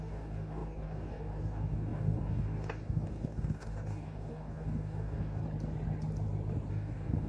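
Pontoon boat's motor running steadily while under way, a constant low hum with water and air noise over it. A single sharp click sounds about two and a half seconds in.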